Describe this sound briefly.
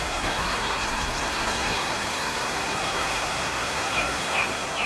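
Woodland ambience: a steady rustling hiss of leaves with small birds singing.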